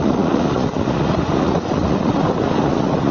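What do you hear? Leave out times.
Motorcycle riding along a road: steady wind rush on the microphone over the running engine, with a few brief horn toots.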